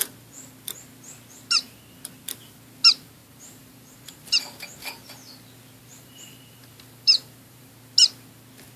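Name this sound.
finch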